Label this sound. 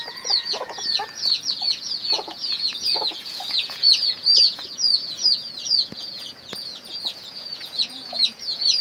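peeping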